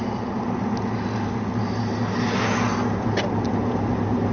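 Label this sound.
car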